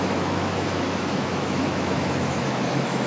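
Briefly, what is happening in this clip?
Steady outdoor ambient hiss.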